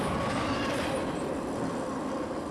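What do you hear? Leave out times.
The last cars of a double-stack intermodal freight train roll past, the wheels clattering with a steady squeal.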